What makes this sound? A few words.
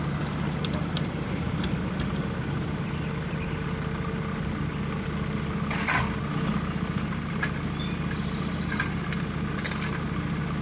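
engine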